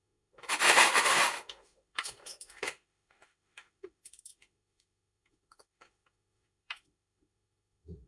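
Fabric and plastic sewing clips being handled: a rustle of about a second, then a few sharp clicks and light taps as clips are snapped onto the fabric edges, with scattered faint ticks afterwards.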